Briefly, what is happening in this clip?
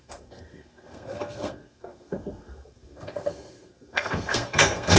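Stainless steel drop-in sink being lowered onto a fresh bead of caulk and shifted into its countertop cutout: scattered light knocks and scrapes.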